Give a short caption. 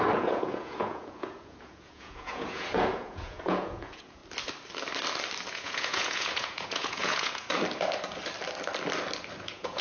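Small plastic bags of nails and pins crinkling as they are handled and packed into a metal tin, with occasional light knocks against the tin.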